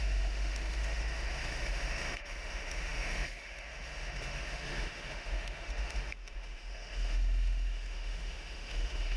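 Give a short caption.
Racing kart engine heard from the kart's own onboard camera, its note rising and falling as the driver opens and lifts off the throttle through the corners, over a heavy low rumble, on a wet track.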